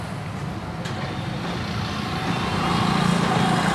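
Street traffic: a motor vehicle's engine running close by, its hum getting louder from about two seconds in. A single light click about a second in.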